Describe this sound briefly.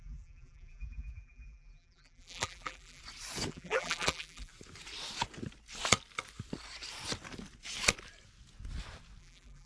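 Stainless-steel yabby pump worked in wet tidal sand.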